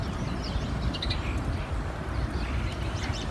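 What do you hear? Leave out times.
Outdoor background: a steady low rumble with small birds chirping now and then.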